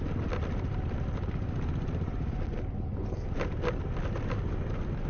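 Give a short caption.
A two-wheeler's engine runs steadily at low speed over a rocky off-road track, with scattered knocks and clatter from the stones.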